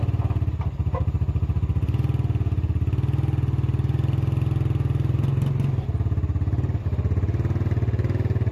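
Four-wheeler (ATV) engine running steadily with a fast low pulse, easing off briefly a few times, as it works pushing a pickup truck backward.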